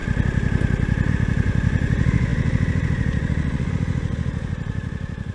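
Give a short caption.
Suzuki GSX-8S's 776cc parallel-twin engine with its 270° crank, running steadily as the bike is ridden on the road.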